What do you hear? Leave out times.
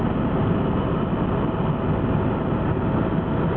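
Helicopter cabin noise heard from inside: a steady drone of engine and rotor with a constant whine.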